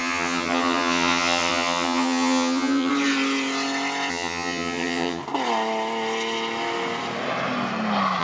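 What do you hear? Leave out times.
BMW E30 and E36 race car engines revving hard through drifts, the pitch sweeping up and dropping back again and again, with tyres squealing and skidding.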